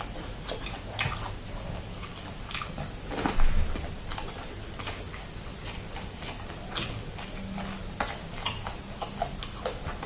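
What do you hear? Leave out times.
Close-up biting and chewing of corn on the cob: many short, sharp crunches and clicks as firm kernels are bitten off the cob and chewed.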